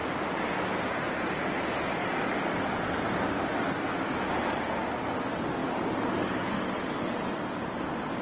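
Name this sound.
freight train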